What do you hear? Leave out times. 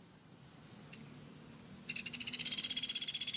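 Pelatuk beras woodpecker giving high, rapid rattling trills.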